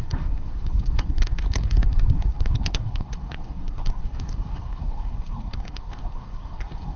Midwinter lake ice activity - Mid winter lake ice activity
Chuncheon lake ice at Lunar New Year 2018
Chuncheon, Gangwon-do, South Korea, 16 February 2018, 15:00